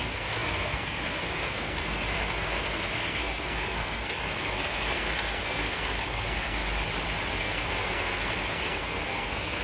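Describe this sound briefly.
Steady rain falling: an even, unbroken hiss with a low rumble underneath.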